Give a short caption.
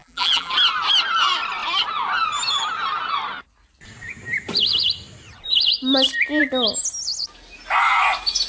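A run of short animal-sound clips, one after another.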